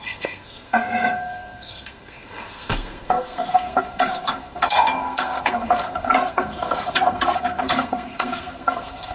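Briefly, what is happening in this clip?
Metal parts of an old Suffolk Super Punch reel lawnmower being handled while it is taken apart. It starts with clanks and knocks as the heavy rear roller comes off.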